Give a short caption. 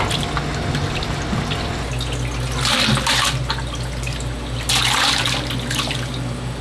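Water running from a tap into a sink.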